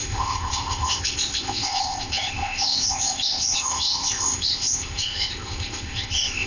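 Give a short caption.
Male red siskin singing: quick twittering with high trills and short downward chirps, in bursts throughout.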